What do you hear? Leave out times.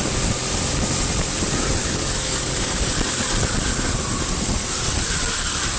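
An engine running with its pitch slowly rising and falling, under heavy wind rumble on the microphone.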